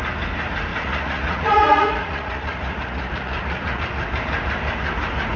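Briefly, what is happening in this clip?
WDM3A diesel locomotive's ALCO engine chugging under load as the train gathers speed.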